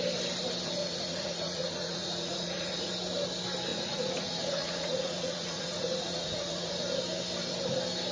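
Bathroom sink tap running steadily into the basin as face wash is rinsed off by hand, with a steady low hum underneath.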